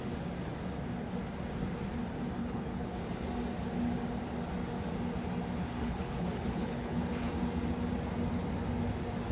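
A freight train hauled by two EF64 electric locomotives running slowly into the station. Its steady low hum and the rumble of wheels on rail grow slightly louder as it comes in, with a brief high-pitched squeak about seven seconds in.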